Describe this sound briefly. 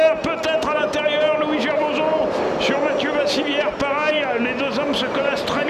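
Electric ice-racing cars running on the circuit.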